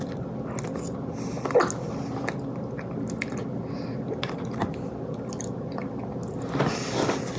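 A person biting and chewing a forkful of crustless pizza made of cheese, sauce and pepperoni, with light clicks scattered through and one short, sharper sound about one and a half seconds in.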